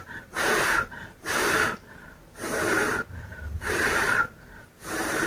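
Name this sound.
blowing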